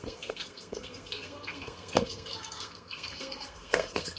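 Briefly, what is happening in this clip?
Cinnamon sticks dropping into a hot aluminium pot onto whole cloves and cardamom in a little oil: scattered light clicks and crackles.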